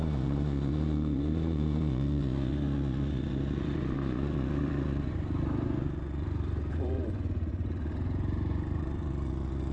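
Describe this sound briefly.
Trailmaster TM33 dirt bike's 233cc single-cylinder engine running under way, its pitch rising and falling several times as the throttle is opened and eased off.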